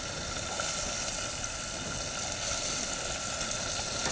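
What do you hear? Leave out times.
Chopped red onions frying in hot fat in an aluminium pot: a steady sizzle that starts suddenly as they go in.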